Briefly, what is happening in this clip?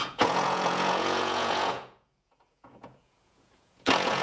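Cordless power drill driving screws into wooden 2x10 blocking in about a dozen short bursts, with brief pauses between them; the motor's pitch rises as each burst starts.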